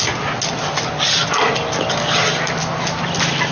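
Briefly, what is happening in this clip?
A dog moving about on a tiled floor: scattered light clicks and taps at irregular intervals, over a faint steady low hum.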